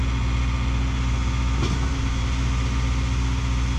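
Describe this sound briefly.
Schwing trailer concrete pump running under load alongside a concrete mixer truck.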